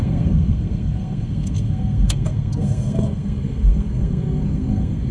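Sport motorcycle engine idling steadily through its exhaust, a low even rumble, with a few light clicks about two seconds in.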